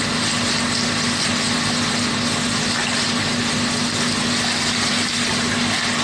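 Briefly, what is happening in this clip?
Water running and splashing steadily, swelling louder now and then, over a constant low hum like a pump motor's.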